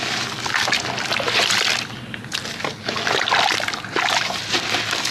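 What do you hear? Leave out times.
Hands crumbling wet sand-cement chunks in a bucket of water: gritty crunching with sloshing, splashing and trickling water as crumbs and water stream back into the bucket.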